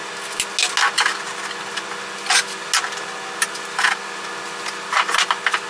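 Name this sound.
plastic bins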